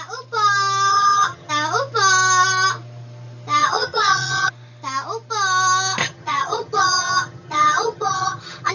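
A young child singing a string of long, held notes in a high voice, each about a second, with short slides into them. A steady low hum runs underneath.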